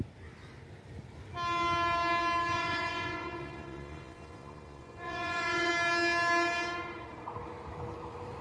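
An Indian Railways WAP-7 electric locomotive's horn sounding two long blasts of about two seconds each, the second slightly louder, as the train approaches the station. After the horn a faint steady hum and low rumble of the oncoming train carry on. A brief sharp knock is heard right at the start.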